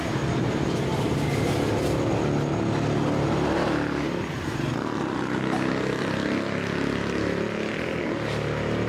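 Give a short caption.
Road traffic.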